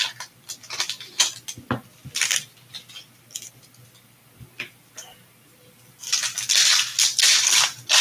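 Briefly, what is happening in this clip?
Hockey card packs and cards handled by hand: foil pack wrappers crinkling and tearing, and cards sliding against each other, in about five bursts of rustling with short pauses between.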